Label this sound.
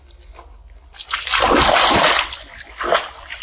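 water splashing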